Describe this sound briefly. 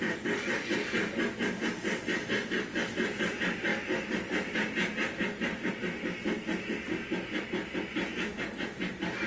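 Steam locomotive chuffing played through a model railroad's sound system.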